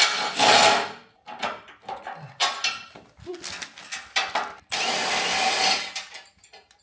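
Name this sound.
cordless drill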